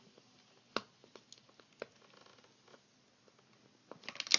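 Fingers picking at and peeling adhesive tape off a laptop LCD panel's ribbon-cable connector: a few light clicks and taps, then a short crackly peeling rustle near the end.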